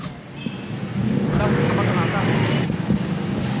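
A motor vehicle's engine rumbles, swelling about a second in and holding steady for a couple of seconds, with faint voices in the background.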